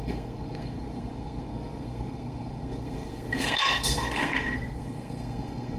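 A copper cocktail shaker is poured into martini glasses, with one short, loud clatter of metal and glass about three seconds in that rings briefly. Otherwise only a low, steady background.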